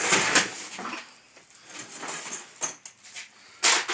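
Hand rummaging through a plastic tote of loose items: irregular rustling and clattering, with a loud clatter a little before the end.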